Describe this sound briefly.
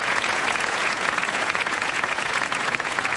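Large audience applauding with dense, steady clapping.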